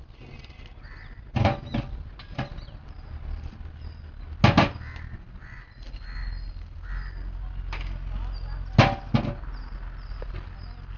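Sharp knocks of metal cooking vessels and utensils, a handful of times, loudest about four and a half and eight and a half seconds in, over a low steady rumble. Crows caw now and then.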